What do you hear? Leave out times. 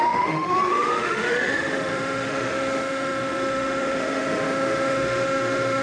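Hydraulic piston pump running on a test stand.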